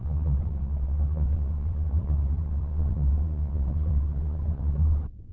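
Road noise inside a moving Chevrolet pickup's cabin: a steady low rumble of tyres, engine and wind. It cuts off abruptly about five seconds in, leaving a much quieter cabin.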